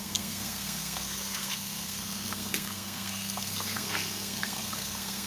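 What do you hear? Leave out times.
Breaded bread samosas deep-frying in hot oil in a frying pan.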